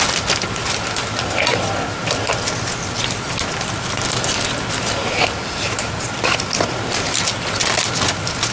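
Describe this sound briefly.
Handling noise from a VHS cassette's plastic tape reel and shell: scattered light clicks and taps.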